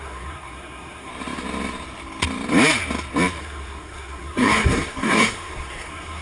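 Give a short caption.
Yamaha YZ125 two-stroke single-cylinder dirt bike engine being ridden, its pitch rising and falling with the throttle.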